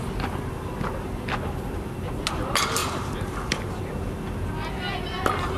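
Indoor softball dome ambience: a steady low rumble with a few short, sharp knocks and clicks, the loudest about two and a half seconds in.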